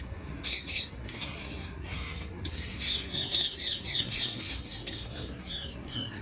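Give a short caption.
A small caged flock of Java sparrows chirping, with short sharp calls coming one after another.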